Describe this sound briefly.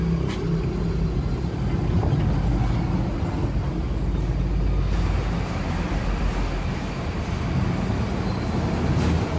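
Steady low rumble of an idling light truck engine.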